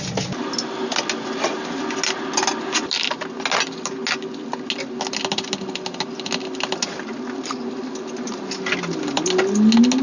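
Plastic rice paddle clicking and scraping against a plastic bowl in irregular taps while rice is stirred and mixed. A faint steady hum runs underneath, and a short rising-and-falling tone comes near the end.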